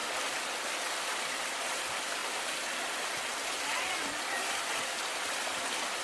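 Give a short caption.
Water running steadily down a rock-lined pool water slide, an even splashing hiss that holds constant.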